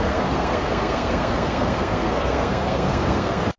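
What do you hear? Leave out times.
Muddy floodwater rushing steadily over a stony riverbed.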